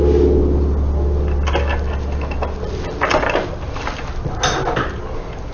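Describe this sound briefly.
Scattered metallic clicks and clinks of a 10 mm wrench working a small nut down onto a bolt on a plastic fairing part, over a steady low hum.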